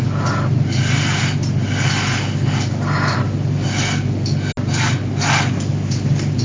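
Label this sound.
blowing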